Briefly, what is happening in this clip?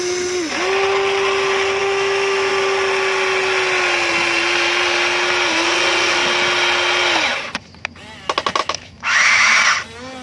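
Electric motors of a Huina RC toy excavator whining as the boom and bucket dig into dirt, stopping and starting several times and dipping in pitch as each movement ends.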